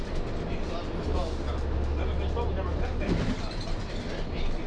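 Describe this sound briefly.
New Flyer D40LF transit bus with a Cummins ISL diesel and Allison B-400R automatic transmission running under way, heard from inside the cabin, its engine note rising and falling in steps as the bus speeds up and slows. Indistinct voices sound over the bus noise.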